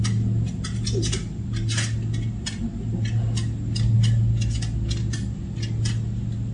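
Red-headed woodpecker pecking at suet in a wire-cage feeder: irregular sharp taps, a few a second, some in quick pairs.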